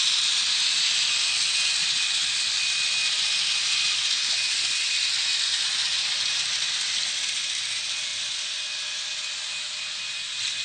Hydrophone noise pollution at Karaköy, Istanbul
noisy underwater environments because of boat traffic